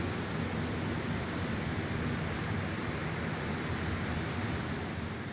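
Steady rushing air noise of a cold store's refrigeration fans, fading out near the end.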